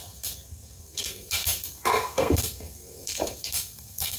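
Hands crumbling leftover steamed rice balls in a steel plate: irregular light clicks and taps, a few a second, loudest one and a half to two and a half seconds in.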